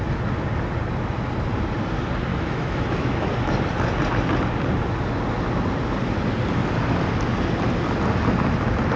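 Steady low rumble of distant diesel freight locomotives running, mixed with wind on the microphone; it grows slightly louder toward the end.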